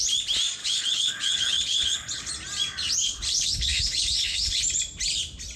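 Many small birds chirping in a dense, overlapping chorus of short, quickly repeated high calls, with a few lower whistled notes in the middle. The chorus cuts off suddenly near the end.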